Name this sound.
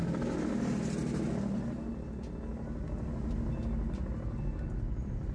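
passing truck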